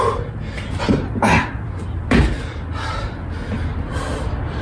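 A man breathing hard through a burpee, with short exhales and a single sharp thump a little over two seconds in as his body lands on the concrete.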